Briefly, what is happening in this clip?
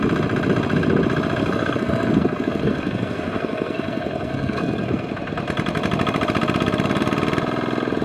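Kubota RT120 walking tractor's single-cylinder diesel engine running under load as it hauls a loaded rice trailer through mud.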